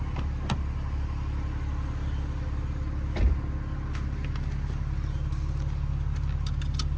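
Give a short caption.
2019 Porsche 911 Targa 4S's twin-turbo flat-six idling steadily.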